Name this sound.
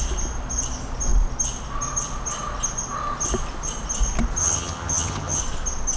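animal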